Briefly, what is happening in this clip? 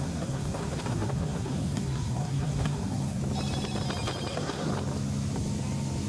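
Boat engine running at a steady speed, a constant low hum, with wind buffeting the microphone and water rushing past the hull.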